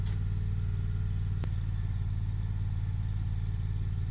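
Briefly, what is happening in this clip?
A TimberKing portable sawmill's engine idling steadily, with no log being cut.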